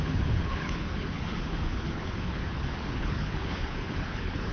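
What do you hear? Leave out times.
Steady low background rumble with no clear source.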